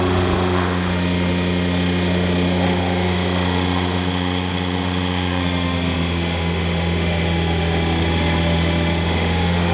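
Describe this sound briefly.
Airboat engine and caged propeller running hard, loud and steady.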